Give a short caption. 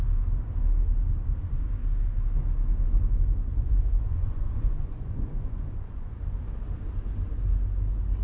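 A Smart fortwo cabrio with its roof open, heard from inside the cabin while driving in city traffic.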